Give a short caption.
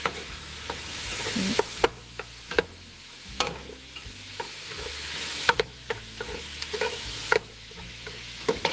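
Minced meat frying in hot oil in an aluminium pot, sizzling as it is stirred and tossed with chopsticks and a metal ladle.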